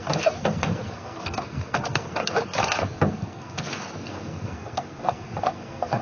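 Plastic clicks and knocks as the film door of a Polaroid Supercolor Esprit 600 instant camera is swung open and the camera and film pack are handled. The clicks come thick and fast in the first few seconds, then sparser.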